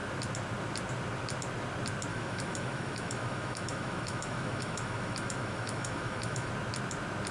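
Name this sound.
equipment hum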